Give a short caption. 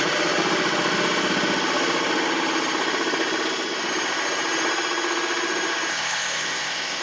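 Bench pillar drill running a 2.5-inch hole saw through an oak board: a loud, steady cutting noise over the motor's whine.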